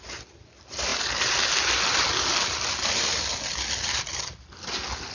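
Thin paper napkin rustling as its plies are peeled apart by hand: a soft, papery hiss starting about half a second in and lasting about three and a half seconds, then fainter handling near the end.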